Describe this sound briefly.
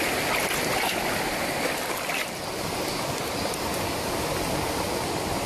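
A mountain stream rushing steadily, with scattered crackles and pops from the small wood campfire burning under the cooking stone.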